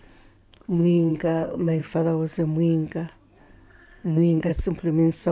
Trained as a nurse, and a leprosy controller in her district, Mrs Kalichi didn’t have plans leaving her job and ordinary family life. The male folk among the royal family refused to take up the vacant position of the chief... Eli Mwiinga Namazuminana Kalichi became Chiefteness Mwenda of Chikankata in 2006. In this interview, she unravels for us why she took the step that her brothers refused, and what it meant for her life to take up the traditional leadership position as a woman, and become the first ever Chiefteness in Southern Province… Today, Chiefteness Mwenda is i.a. Deputy Chair of the house of Chiefs...
Southern Province, Zambia, 4 September 2018